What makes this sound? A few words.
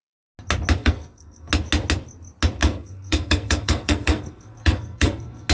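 brake caliper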